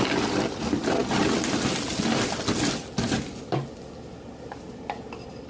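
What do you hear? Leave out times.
Crisp candy-coated popcorn being stirred and tossed with a metal spoon in a plastic tub.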